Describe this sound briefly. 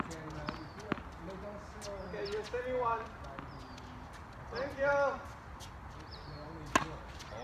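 Tennis ball struck by racquets and bouncing on a hard court during a rally: scattered sharp pops.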